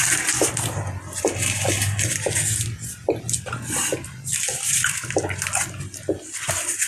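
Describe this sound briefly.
A person chewing a large wad of bubble gum, five pieces at once, making irregular soft smacks and clicks of the mouth.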